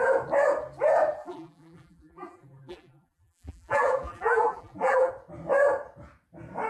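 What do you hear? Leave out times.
Dog barking over and over in quick volleys of three to five barks.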